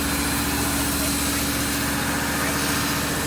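Heavy engine running steadily: a loud, even hum with a low, regular pulsing beneath it.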